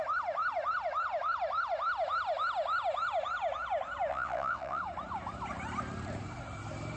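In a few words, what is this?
siren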